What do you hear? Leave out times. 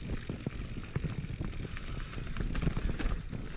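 Mountain bike riding fast down a dirt forest trail: a continuous rumble of wind on the microphone and tyres on dirt, with frequent clatter and knocks as the bike runs over roots and bumps.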